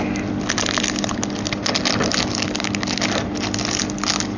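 Thin clear plastic bag crinkling and crackling irregularly as it is worked off a small action figure by hand, over a faint steady hum.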